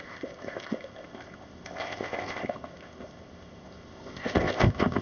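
A hooked bass splashing at the side of a kayak as it is brought in and landed, with water sloshing and small knocks against the hull. About four and a half seconds in there is a louder burst of splashing and knocking.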